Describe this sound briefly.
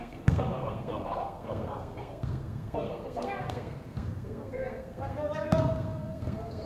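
People talking and calling out in a large echoing gym, with a few sharp thuds of a volleyball being hit or bouncing on the hardwood floor.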